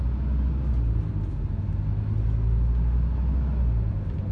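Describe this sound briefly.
Scania DC9 five-cylinder diesel engine of a Scania N230UD double-decker bus, heard from inside the saloon, pulling away and accelerating.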